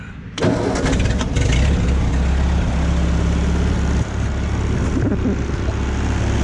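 Ford 8N tractor's four-cylinder flathead engine cranks and catches about half a second in, then runs steadily. Its level dips slightly about four seconds in.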